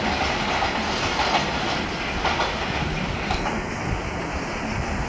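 Freight train wagons rolling along the track with a steady rumble, their wheels clacking over rail joints every second or so.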